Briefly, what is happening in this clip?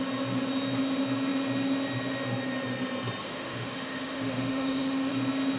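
Electric meat grinder running steadily as it extrudes kibbeh mixture through its mincing plate.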